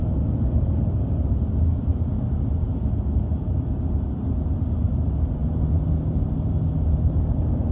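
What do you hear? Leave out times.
Mercedes-Benz Tourismo coach on the move, a steady low drone of engine, driveline and tyre noise heard from inside the passenger cabin.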